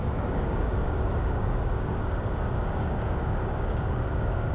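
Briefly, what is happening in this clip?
Steady road and engine noise of a vehicle driving through city traffic.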